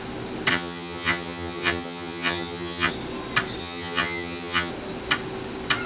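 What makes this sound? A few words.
floppy drive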